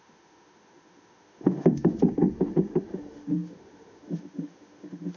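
Fast run of sharp knocks and taps from a tit landing on a hanging plastic tube seed feeder and pecking at it, starting suddenly about one and a half seconds in and thinning to scattered single taps.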